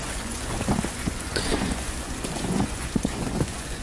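Footsteps crunching in fresh snow: irregular soft crunches and thumps, a few every second, over a steady hiss.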